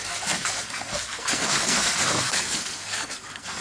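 German Shepherd splashing and pawing at the water in a plastic kiddie pool, with irregular splashes and sloshing as it moves through and out of the pool.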